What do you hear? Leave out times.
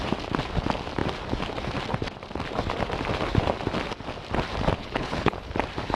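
Footsteps on hard paved ground close to a handheld camera: a dense, irregular crackle of many small clicks and scuffs.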